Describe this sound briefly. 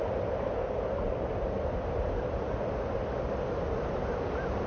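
Siren yelping in quick rising-and-falling sweeps over a steady noisy rumble with a hum.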